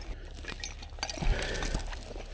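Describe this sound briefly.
Metal rigging hardware (shackles and carabiners on a recovery rope) clinking, mixed with dry brush rustling and scraping.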